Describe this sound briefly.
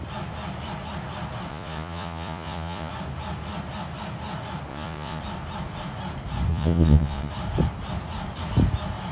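Caterpillar C12 inline-six diesel in a Kenworth T800 being cranked on the starter in a cold start at -12 °F, not plugged in.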